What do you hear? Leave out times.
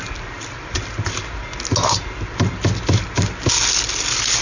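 A metal spoon clicking and scraping against an embossed stainless steel mixing bowl while stirring red kimchi seasoning paste.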